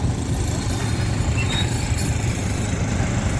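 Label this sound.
vehicle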